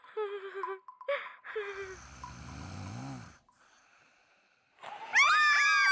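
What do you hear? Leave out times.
A woman snoring in her sleep: short voiced snorts.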